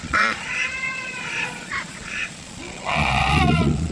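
Domestic ducks quacking: a few short quacks, a longer drawn-out call, then a louder burst of calls near the end.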